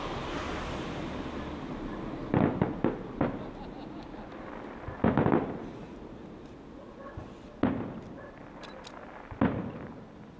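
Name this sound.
fireworks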